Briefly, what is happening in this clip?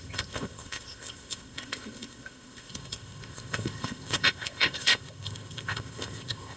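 Metal hand tools clinking and clicking irregularly against a stripped air-cooled single-cylinder engine block as a wrench is worked on its front end.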